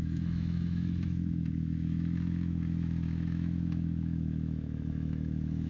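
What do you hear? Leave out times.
Turbocharged Arctic Cat King Cat snowmobile engine working through deep powder. It revs up quickly and settles into a steady drone.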